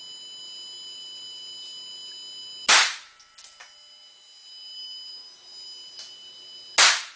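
Two shots from a Walther P22 .22 LR pistol, about four seconds apart: the first about two and a half seconds in, the second near the end. Each shot has a short ringing tail, and a few faint clicks follow the first.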